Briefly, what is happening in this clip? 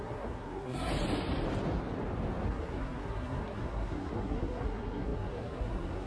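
Stormy sea ambience.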